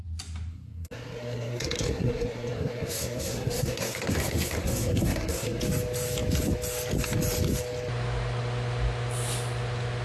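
Aerosol spray paint can spraying in a series of short bursts, about two a second, over a steady hum. The bursts stop a couple of seconds before the end.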